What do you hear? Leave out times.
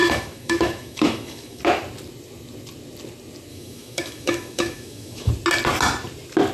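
A plastic spatula stirring cooked macaroni in a metal pot, knocking and scraping against the pot in short, irregular clicks.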